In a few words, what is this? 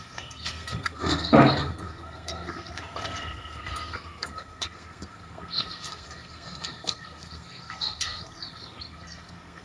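bird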